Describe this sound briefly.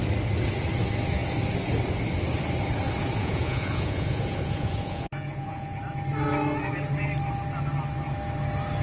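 Passenger train coaches rolling past close by, a steady rumble of steel wheels on rail.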